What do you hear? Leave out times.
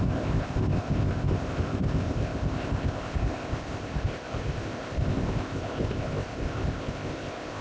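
Irregular low rumbling and buffeting of moving air on the microphone.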